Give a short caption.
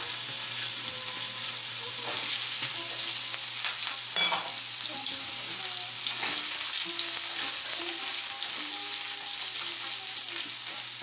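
Eggplant pieces sizzling in hot mustard oil in a nonstick frying pan, a steady hiss with a few sharp clicks and taps as pieces are dropped in and turned with a wooden spatula.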